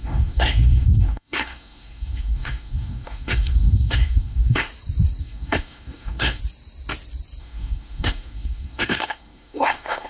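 Steady high trilling of insects, crickets by their sound, with a run of sharp knocks, about one a second and irregularly spaced.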